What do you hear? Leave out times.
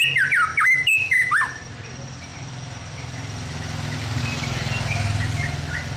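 White-rumped shama singing in a cage.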